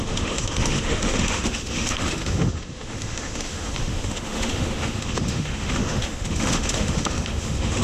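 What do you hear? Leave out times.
Riding noise from a GT Aggressor Pro mountain bike on a dirt trail: tyres rolling over packed dirt and rocks, with frequent clicks and rattles from the bike over bumps, under steady wind noise on the microphone.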